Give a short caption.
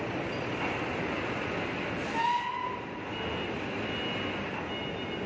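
Steady loud industrial noise from a working tilting rotary aluminium-melting furnace and a forklift pushing a long steel bar into its mouth.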